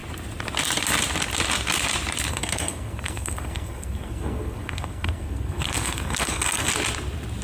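Crinkling, rustling handling noise in two bouts of about two seconds each, while cornflour is added to raw cut potato strips in a glass bowl.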